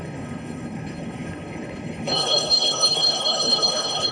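Telephone ringing: a single ring of about two seconds that starts suddenly a little past two seconds in.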